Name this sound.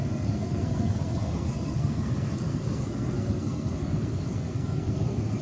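road traffic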